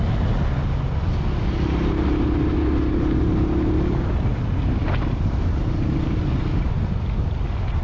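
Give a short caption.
Motorcycle engine running steadily as it climbs a mountain road, its pitch rising and falling slowly with speed and throttle.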